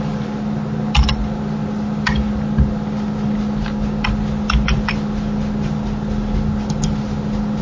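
Scattered clicks of a computer keyboard and mouse, about nine irregular presses with the loudest a little over half a second in and a quick cluster around the middle, over a steady low electrical hum.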